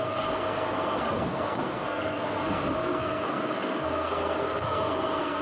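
HS 76 CNC hydraulic tube bender running through a bend on a round steel tube: a steady mechanical hum with a steady whine, and short high hisses repeating about once or twice a second. A deeper hum comes in for about a second past the middle.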